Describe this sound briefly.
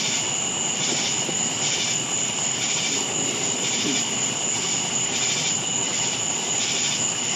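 Crickets chirping steadily, a high trill with a regular pulse, over a low hiss from water boiling hard in a pan on an alcohol stove.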